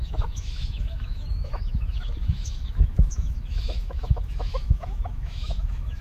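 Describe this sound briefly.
Birds chirping in many short, repeated calls over a steady low rumble.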